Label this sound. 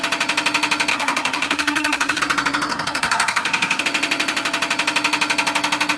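hydraulic breaker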